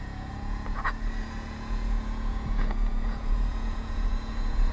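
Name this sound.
ATV engine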